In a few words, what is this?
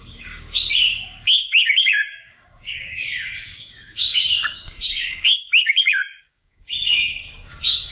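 bulbul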